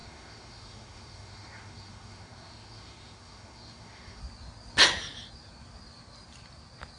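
A dog barks once, short and sharp, about four and a half seconds in, over a steady high drone of crickets.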